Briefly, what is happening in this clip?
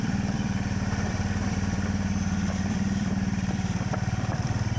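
Engine of a ride-on backyard-railway locomotive running steadily as it travels along the track.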